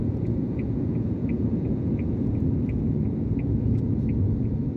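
Steady low rumble of road and engine noise inside a moving car's cabin, with a faint regular ticking about three times a second.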